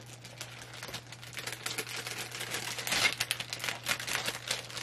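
Plastic packaging of a diamond painting kit crinkling and rustling as it is handled, with many small sharp clicks and a louder burst of rustling about three seconds in.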